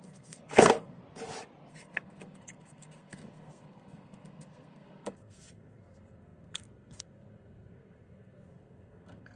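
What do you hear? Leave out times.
Wooden bandsaw-box parts being handled on a workbench.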